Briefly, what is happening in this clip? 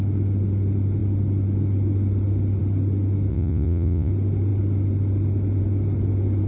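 Steady low drone of an ATR 72-600 turboprop's propellers and engines, heard inside the passenger cabin, with a constant hum and the rush of air around the fuselage.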